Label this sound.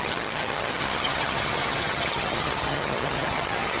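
ambient noise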